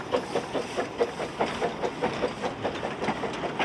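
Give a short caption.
Narrow-gauge train of small wagons rolling past, the wheels clicking and clattering over the rail joints in a quick irregular rhythm with occasional sharper knocks.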